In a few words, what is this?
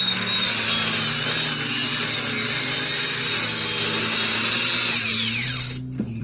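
power saw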